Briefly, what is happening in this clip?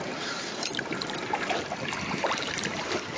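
Water lapping and trickling against a small fishing boat's hull, with scattered light clicks and ticks.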